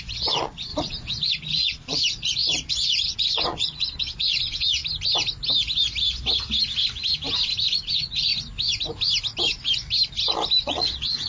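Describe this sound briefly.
Newly hatched chicks peeping rapidly and without pause, with a broody hen giving occasional short, low clucks among them.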